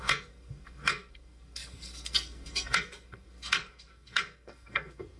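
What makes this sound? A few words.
kitchen knife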